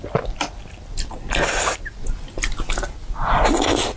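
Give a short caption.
Close-miked chewing of a mouthful of noodles and food.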